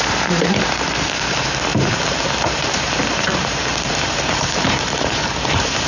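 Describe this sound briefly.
Ground beef and chopped onion sizzling steadily in a frying pan, with a wooden spoon knocking and scraping against the pan now and then as the mixture is stirred.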